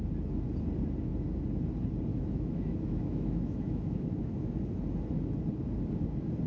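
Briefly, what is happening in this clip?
Cabin noise inside a Boeing 737-300 in flight, heard from a window seat over the wing: the steady low rumble of its CFM56 turbofan engines mixed with the rush of air over the fuselage.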